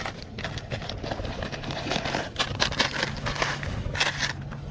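Cardboard snack boxes and paper packaging being handled and pulled apart: an irregular run of crinkles and crackles, with a faint steady low hum underneath in the second half.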